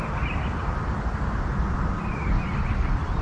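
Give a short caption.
Outdoor lakeside ambience: small birds chirping now and then over a low, uneven rumble of wind on the microphone.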